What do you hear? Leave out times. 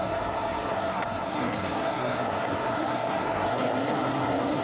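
Promau Davi MCB 3020 hydraulic four-roll plate bending machine running empty.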